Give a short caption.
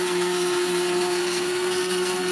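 Claas Jaguar 840 forage harvester chopping maize, with the steady high whine of its cutterhead and blower over the hum of engines, including the John Deere tractor running alongside.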